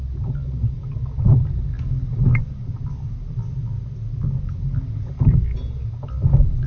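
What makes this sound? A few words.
kayak hull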